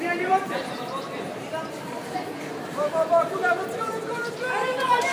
The wailing wall aka western wall aka Ha Kotel - Praying
The Western wall. Where "the divine presence is always present"
22 October 2013, 17:01